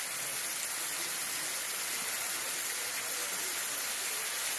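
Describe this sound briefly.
Steady rushing hiss of a waterfall and water splashing down into a pool.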